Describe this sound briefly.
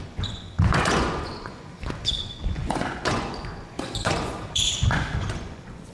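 Squash rally.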